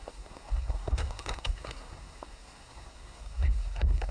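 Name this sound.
underwater scooter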